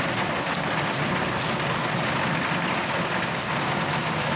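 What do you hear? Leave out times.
Steady rain, a dense patter of drops on hard surfaces.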